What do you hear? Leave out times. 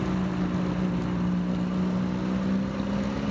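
Ambulance siren wailing as the ambulance responds with lights and siren.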